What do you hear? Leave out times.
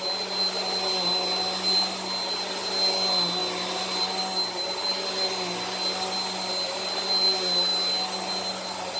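Bissell PowerForce Helix upright vacuum running on carpet: a steady high motor whine over a lower hum that wavers slightly as the machine is pushed back and forth.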